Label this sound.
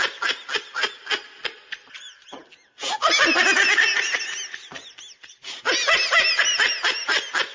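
laughter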